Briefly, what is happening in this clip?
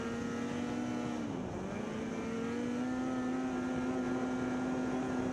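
Snowmobile engine pulling away from a stop and accelerating up a trail, its pitch rising in several climbs before settling into a steady run at speed.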